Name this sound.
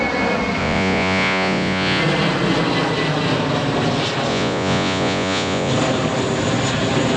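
jet airliner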